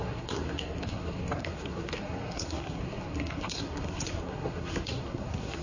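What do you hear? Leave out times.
Close-miked eating sounds of a person eating khichdi and fried pakoras by hand: chewing and biting with irregular wet clicks and smacks of the mouth, over a steady low hum.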